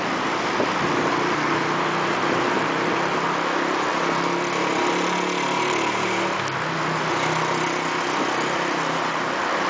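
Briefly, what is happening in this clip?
Motor vehicle driving slowly, heard from on board: engine and road noise.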